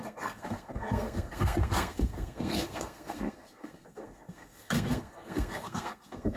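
Large mastiff-type dogs panting and moving about, with irregular soft thumps and rustles.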